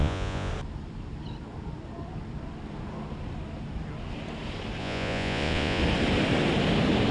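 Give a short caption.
Ocean surf breaking and washing up a sandy beach.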